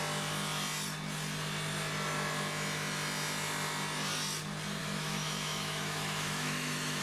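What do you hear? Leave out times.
Bench polishing motor running steadily with a constant hum, spinning a white buffing wheel that a wooden cricket bat is pressed against, giving a rubbing sound.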